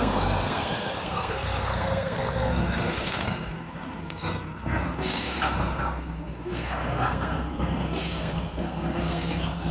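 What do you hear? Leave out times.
Front-loader garbage truck's diesel engine running as it pulls up to the dumpsters.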